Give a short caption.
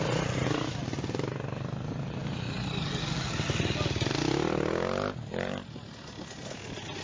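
Off-road enduro motorcycle engine running and revving.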